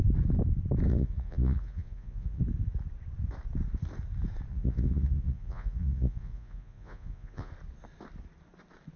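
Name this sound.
footsteps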